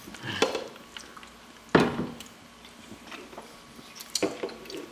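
A person eating at a table: quiet chewing and mouth sounds, with a few short knocks or clinks of cutlery, the loudest about two seconds in.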